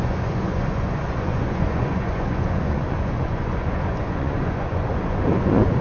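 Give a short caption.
Freight train of empty coal hopper cars rolling past, its wheels on the rails making a steady low rumble.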